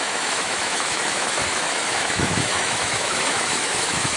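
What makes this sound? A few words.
rain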